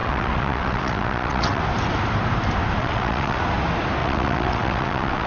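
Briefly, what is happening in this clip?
Steady highway traffic.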